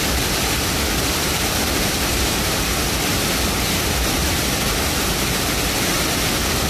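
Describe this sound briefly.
Man-made waterfall: water pouring over the edge of a concrete wall and splashing onto rocks in a pool below, a steady, loud rush of falling water.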